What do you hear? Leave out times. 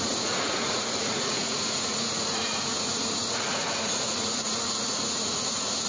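Robotic arc welding of a pipe flange: the robot's welding torch arc makes a loud, steady hiss that holds almost unchanged throughout.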